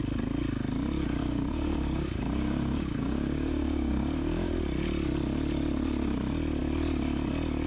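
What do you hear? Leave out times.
Enduro dirt bike engine running as the bike is ridden along a dirt trail, heard close up from the handlebars, its pitch wavering with the throttle.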